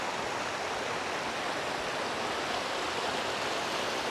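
Shallow river water rushing steadily over stones and small rapids.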